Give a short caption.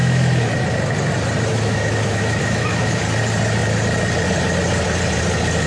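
A 1962 Volvo Amazon's freshly rebuilt B20 four-cylinder engine with twin SU carburettors running slowly as the car creeps forward.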